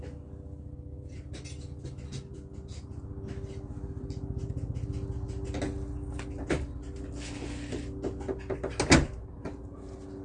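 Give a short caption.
Hand tools and metal parts clattering during repair work on a petrol lawnmower: scattered knocks and clicks.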